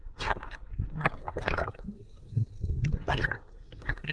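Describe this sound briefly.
Underwater water noise from a scuba diver going down, heard through the camera's housing.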